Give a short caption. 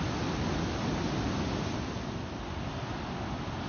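Muddy floodwater rushing and churning through irrigation canal gates in a steady, loud rush.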